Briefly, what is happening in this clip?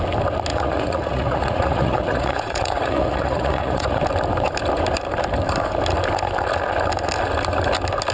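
Mountain bike riding over a dirt singletrack, heard through a mounted action camera: a steady rumble of tyres on dirt and wind on the housing, with frequent clicks and rattles from the bike.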